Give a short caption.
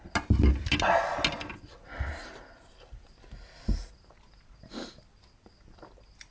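Eating noodles at a table: a metal fork clinking and scraping on a plate, along with chewing and mouth sounds.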